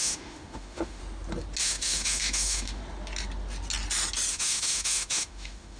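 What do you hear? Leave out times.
Aerosol can of black spray paint in use, giving quick repeated hisses in three runs.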